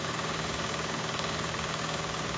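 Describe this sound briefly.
Pasquali 10.5 HP two-wheel tractor engine running steadily under load, driving a small Vidhata stationary thresher through its PTO shaft as wheat sheaves are fed in and threshed.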